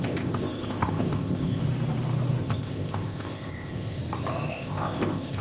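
A few scattered light clicks and knocks from a small KVM switch box and its cable connectors being handled, with more of them near the end, over a low steady hum.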